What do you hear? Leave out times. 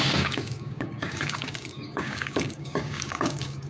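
A bare hand squishing and turning chicken pieces in a thick yogurt-and-spice marinade in a steel bowl.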